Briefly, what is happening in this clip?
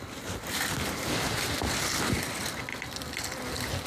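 Footsteps and rustling through long grass.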